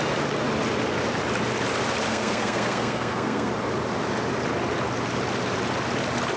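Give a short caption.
A motorboat running through the water: wake and water rushing over a steady low engine hum.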